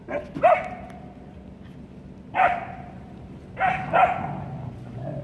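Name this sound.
dog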